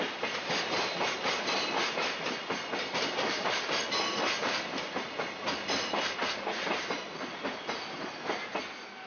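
Container flatcars of a freight train clattering over rail joints in a rapid, regular clickety-clack as the last wagons pass, fading away over the last few seconds as the train moves off.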